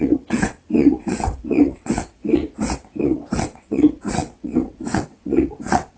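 Boxio Wash's air pump being worked by hand in a steady rhythm, about eight strokes at a little over one a second. Each stroke is a low push followed by a sharp rush of air, building pressure in the water canister.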